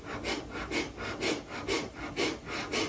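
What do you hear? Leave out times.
A person doing breath of fire (kapalabhati) yoga breathing.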